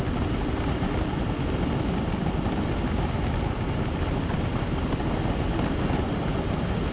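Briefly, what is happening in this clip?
Helicopter in flight, heard from aboard: a steady, unbroken rumble of rotor and engine with wind noise on the microphone.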